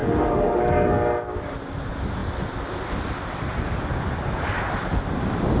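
Diesel locomotive air horn sounding a held chord of several tones, cutting off suddenly about one and a half seconds in, followed by wind buffeting the microphone.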